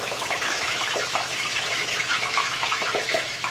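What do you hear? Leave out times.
Crinkle-cut potato fries deep-frying in hot oil just after being dropped in, a dense bubbling sizzle with crackles, with marinated steak frying in a skillet alongside. The sizzle is loudest early on and slowly dies down.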